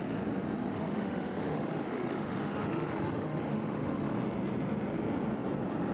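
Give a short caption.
Avro Vulcan's four Rolls-Royce Olympus turbojet engines in flight, a loud, steady jet noise.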